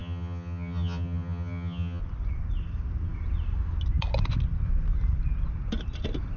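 Sharp clicks and taps of a can of purple PVC primer and its dauber being handled, a few around the middle and one near the end, over a steady low hum and faint repeated short chirps.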